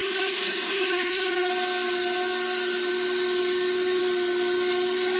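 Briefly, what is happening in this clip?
Electric orbital polisher with a foam pad buffing a painted metal cowl panel, its motor whining steadily.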